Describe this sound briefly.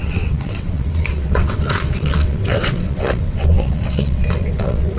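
Labrador retriever biting and chewing a large grilled sandwich.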